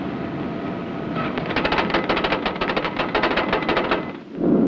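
Rapid mechanical clicking, a fast even run of sharp clicks that starts a little over a second in and stops about four seconds in, over a steady hum. A louder, deeper rumble comes in just before the end.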